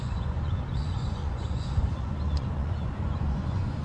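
Steady low rumble of traffic from a busy road running past the field, with faint high bird chirps over it.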